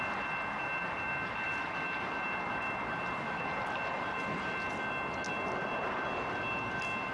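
Locomotive air horn of a Norfolk Southern freight train led by a GE ES44DC, sounded as one long, steady multi-note chord as the train approaches, over the rushing noise of the train.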